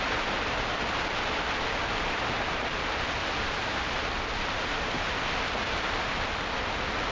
Chapel Fields, Helperthorpe, Malton, UK - inside poly tunnel ... outside stormy weather ... binaural ...
inside poly tunnel ... outside stormy weather ... binaural ... Luhd binaural mics in a binaural dummy head ...